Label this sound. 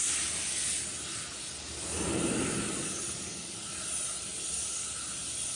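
garden hose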